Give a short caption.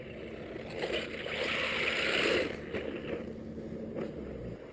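DHK Wolf 2 1/10 electric RC buggy with a brushless motor driving hard on a dirt track.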